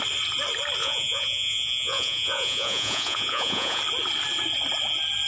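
Night chorus: a steady high-pitched drone of insects, with frogs calling in short runs of rapid croaks throughout.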